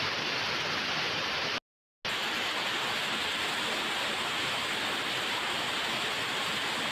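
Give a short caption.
Heavy rain falling in a steady hiss, with water pouring off a roof edge and splashing onto wet gravel.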